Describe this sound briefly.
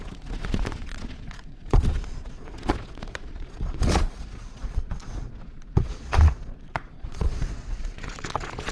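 Hands squeezing and crushing reformed gym chalk mixed with glitter.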